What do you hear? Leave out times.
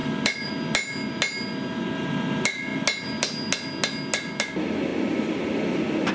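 Hand hammer striking a glowing pattern-welded steel bar on an anvil.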